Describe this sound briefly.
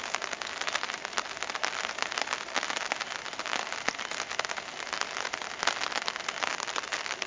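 Steady rain pattering on a nylon tarp overhead, a dense run of small drop ticks.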